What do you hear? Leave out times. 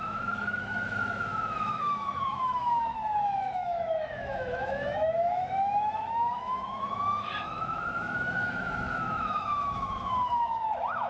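A fire engine's siren heard from inside the cab.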